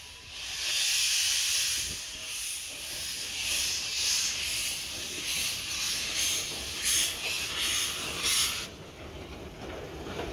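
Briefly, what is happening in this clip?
Narrow-gauge steam tank locomotive No. 58 getting under way, its steam hissing loudly and pulsing with the strokes.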